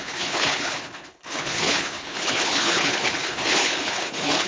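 Plastic shopping bags rustling and crinkling as they are rummaged through, with a brief pause about a second in.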